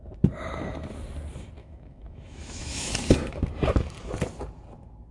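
Handling noise from a spiral-bound paper book: paper rustling and a few light knocks as it is moved and its pages are turned, with a sharp click about half a second in and the louder rustling and knocks in the middle.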